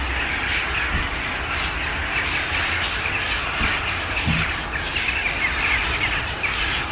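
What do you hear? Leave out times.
Continuous, dense din of hundreds of birds calling as a mixed roost of jackdaws, glossy ibises, cattle egrets and egrets comes in to sleep, over a low rumble.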